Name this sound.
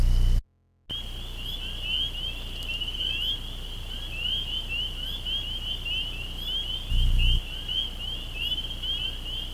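frogs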